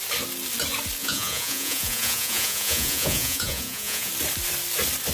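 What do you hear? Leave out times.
A metal spatula scraping and knocking against a wok again and again as fried rice with egg is stirred and tossed, over a steady sizzle from the hot pan.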